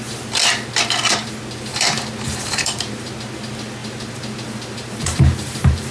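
Sneaker being handled on a desk: a few soft scrapes and rustles, then low thumps near the end as the shoe is picked up and turned. A faint steady hum runs underneath.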